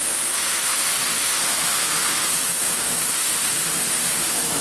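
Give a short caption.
Garden hose pistol-grip spray nozzle hissing as a jet of water sprays onto a gloved hand. It starts with a short burst and a few spurts.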